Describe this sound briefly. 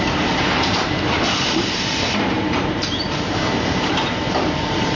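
Automatic sack-packing machinery running.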